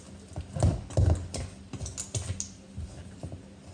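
Spatula stirring thick cookie dough and chocolate chunks in a metal mixing bowl: irregular clicks and scrapes against the bowl, with two louder knocks about a second in.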